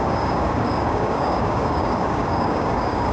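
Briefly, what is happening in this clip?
Night-time outdoor ambience: a steady background hiss with a high, even, pulsing insect trill.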